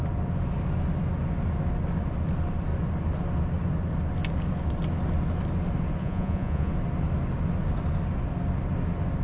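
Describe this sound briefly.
Volvo FH540 truck's 13-litre inline-six diesel engine running steadily at highway cruise, with road and tyre noise, a low, even drone throughout.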